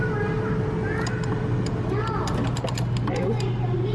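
Self-serve frozen yogurt machine humming steadily as it dispenses soft-serve into a paper cup, with a rapid run of sharp clicks for about a second in the second half, under chattering voices.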